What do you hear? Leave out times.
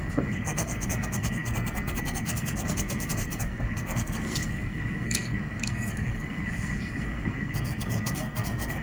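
Coloured pencil shading on paper: quick, faint scratchy strokes. Behind them are a steady low hum and a thin steady high tone.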